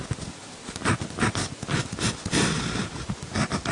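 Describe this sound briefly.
Ballpoint pen writing Japanese characters on paper, close-miked: a quick, irregular run of short scratching strokes and small taps, with brief pauses between words.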